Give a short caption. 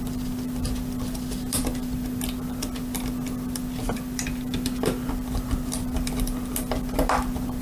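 Small screwdriver working the screw terminals of a DIY power supply kit board: scattered light clicks and ticks, a few sharper than the rest, over a steady low hum.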